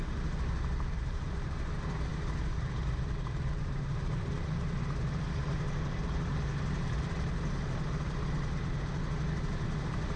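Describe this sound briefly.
Rotax 582 two-cylinder two-stroke engine of a float-equipped gyroplane running steadily at a constant setting as the craft taxis on the water.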